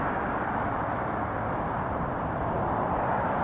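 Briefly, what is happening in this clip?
Steady motorway traffic noise from passing lorries and cars: a continuous roar of tyres and engines.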